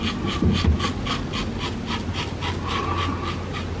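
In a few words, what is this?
safety razor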